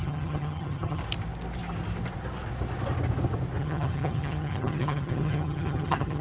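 Off-road 4x4's engine running at low revs as the vehicle crawls along a rough track, heard from inside the cab, with scattered knocks and rattles from the body and suspension.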